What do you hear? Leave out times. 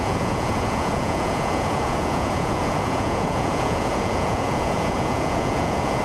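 Model jet's K-80 turbine whining at a steady high pitch under a loud rush of airflow over the onboard microphone.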